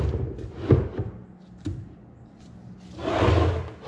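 Blue plastic-cased CALB LiFePO4 prismatic battery cells being knocked and slid by hand across an OSB tabletop. There are two sharp knocks, one at the start and one about a second in, then a scraping rub a little after three seconds.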